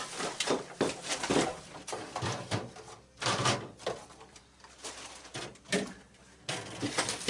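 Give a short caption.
Knocks and clatter of gear and household items being handled and moved.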